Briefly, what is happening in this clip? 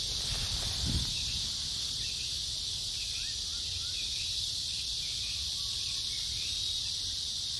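A steady, high-pitched chorus of insects singing without a break.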